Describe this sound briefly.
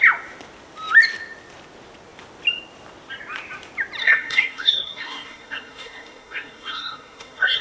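New Zealand bellbird (korimako) singing.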